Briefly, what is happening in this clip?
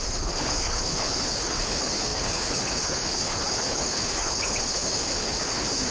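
A steady, high-pitched chorus of insects trilling from the riverbank bush, unbroken and even in level.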